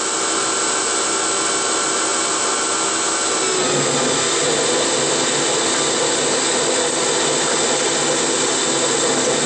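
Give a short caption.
Benchtop 9x20 metal lathe turning steel with a carbide insert, its spindle drive running steadily with cutting noise.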